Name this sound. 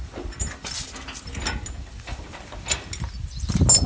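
chain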